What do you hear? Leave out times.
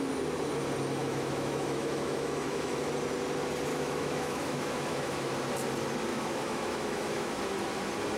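City transit bus's engine and drivetrain running as the bus drives, heard from inside the passenger cabin.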